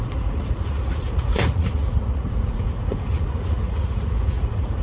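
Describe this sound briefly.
Hand-working noise under a car.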